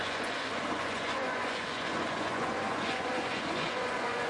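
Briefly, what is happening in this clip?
Small tractor's engine running steadily under load while it drives a rear-mounted rotary tiller through the soil, the tiller's gears and blades adding a dense mechanical clatter. The engine's pitch drifts slowly up and down.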